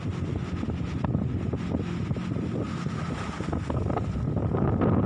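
Strong wind buffeting the microphone: a heavy, low, steady noise that grows louder from about four seconds in.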